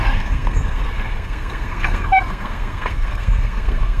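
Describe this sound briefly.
Jet ski moored against a concrete dock: a steady low rumble of wind and water with scattered small knocks and splashes.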